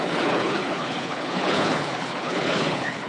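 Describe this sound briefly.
Heavy Kenworth prime mover pulling a locomotive on a low-loader, its diesel engine and tyres running over steady wind noise on the microphone.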